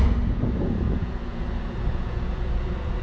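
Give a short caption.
Steady hum and whir of a parked 60-foot all-electric articulated bus's onboard equipment, under rumbling wind noise on the microphone.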